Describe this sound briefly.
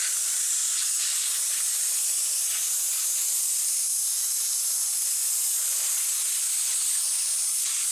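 High-pressure washer jet blasting a plastic Coca-Cola bottle: a loud, steady hiss of spray with water and debris spattering off the bottle and the concrete.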